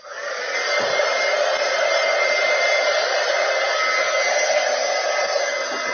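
Handheld hair dryer switched on and running steadily, a loud even rush of air with a faint high whistle. It is the crafter's drying tool, used to dry chalk paste and paint.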